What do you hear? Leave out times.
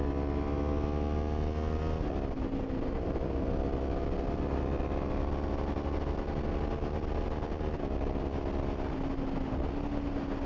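Small parallel-twin sport motorcycle engine pulling hard through the gears on a winding road.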